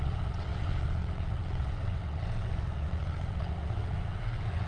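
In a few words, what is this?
tractor engine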